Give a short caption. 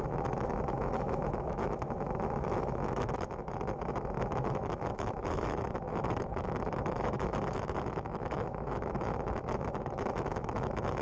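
Road bike rolling along a rough country lane, heard through a handlebar-mounted camera: a steady rumble of wind on the microphone and tyre and road vibration, with many small knocks from bumps in the surface.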